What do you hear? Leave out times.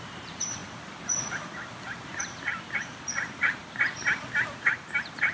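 Waterfowl calling.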